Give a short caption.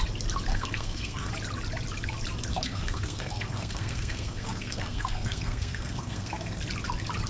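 Egg omelette frying in oil on a black iron griddle, crackling and spitting steadily over a low hum.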